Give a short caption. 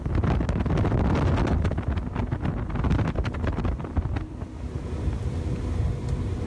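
Wind buffeting the microphone aboard the MAKO 414 CC center-console boat running at about 45 mph, over the drone of its outboard engines.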